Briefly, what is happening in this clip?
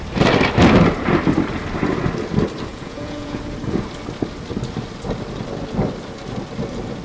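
Thunderstorm: rolling thunder rumbling over steady rain.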